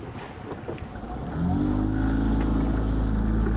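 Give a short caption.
Small fishing boat's engine under wind and water noise.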